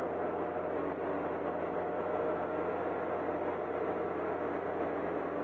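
Caterpillar D6N crawler bulldozer's diesel engine running steadily as the dozer crawls through deep flowing water, with the rush of water around its tracks.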